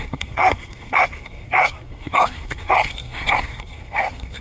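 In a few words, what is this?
dog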